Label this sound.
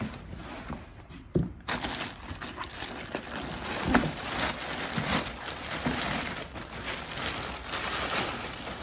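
plastic bag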